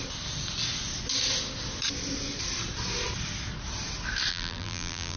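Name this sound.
spray can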